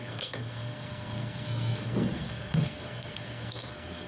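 A handful of sharp clicks at a computer as the program is re-run: a close pair about half a second in, the loudest a little before three seconds, another near the end. A low steady hum runs underneath.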